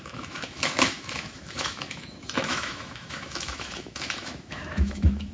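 Clear plastic bag crinkling and rustling in scattered short crackles as hands work it open and pull sausage patties out.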